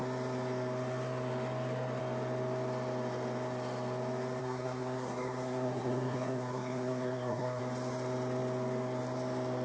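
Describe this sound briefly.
Stihl handheld gas leaf blower's two-stroke engine running steadily.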